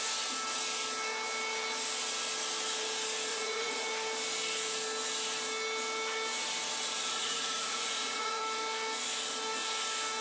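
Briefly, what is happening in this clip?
PhlatPrinter MKII CNC machine cutting foam board: its spindle runs with a steady whine while the drive motors move the foam sheet and carriage. The motors' shorter tones start, stop and shift in pitch as each move changes, with a hiss of cutting that comes and goes.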